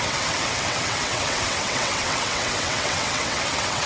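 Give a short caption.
Water pouring over a fountain's cascade wall into its pool, a steady rush.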